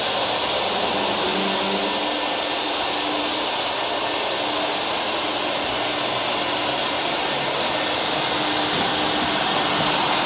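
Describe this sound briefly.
Ruwac Red Line walk-behind industrial vacuum running steadily, a constant motor tone over the rush of air through its 32-inch floor sweep tool as it sucks up silica dust.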